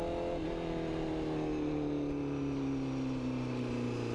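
Honda CBR1000RR-R Fireblade SP's inline-four engine, heard from the rider's seat, its note falling steadily as the bike slows, with a small step in pitch about half a second in.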